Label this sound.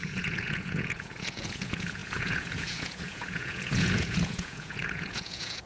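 water pouring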